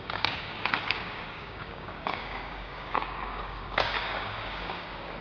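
Ice hockey play on an indoor rink: about six sharp cracks of sticks and puck striking the ice, over a steady hiss of skates and rink noise.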